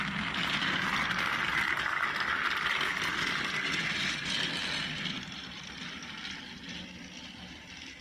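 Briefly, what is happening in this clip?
Battery-powered toy train engine switched on, its small electric motor whirring and gears rattling steadily as it runs along plastic track.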